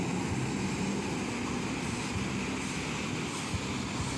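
Ocean waves breaking and washing up a sandy beach: a steady rushing noise with a low rumble underneath.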